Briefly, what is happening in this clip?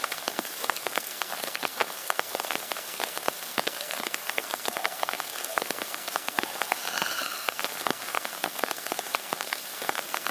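Steady rain, a dense patter of drops throughout.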